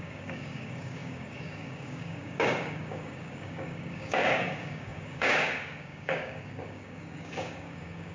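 Kitchen knife chopping on a cutting board: about seven irregular knocks, the loudest two near the middle, the later ones lighter.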